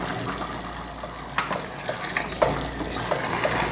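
Wooden spoon stirring thick, simmering dal in a stainless steel pot, knocking and scraping against the pot about once a second over the steady hiss of the cooking pot. A dull thump comes at the very start.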